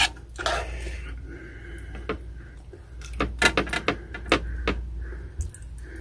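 Metal spoon tapping and scraping on a plate while spooning meat sauce onto toast: a scatter of light clicks, busiest around the middle.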